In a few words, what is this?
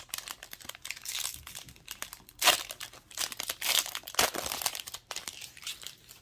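card pack wrapper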